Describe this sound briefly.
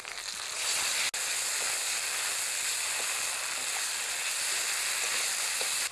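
Ground spice paste frying in hot oil in a wok with onions and green chillies, stirred with a spatula.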